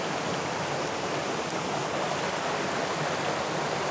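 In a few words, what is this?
waterfall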